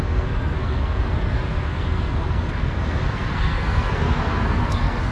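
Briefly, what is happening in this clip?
Street ambience.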